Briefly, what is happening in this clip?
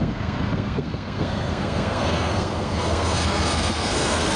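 Lockheed C-130 Hercules four-engine turboprop passing low directly overhead on landing approach.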